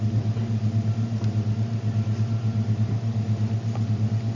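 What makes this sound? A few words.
mechanical hum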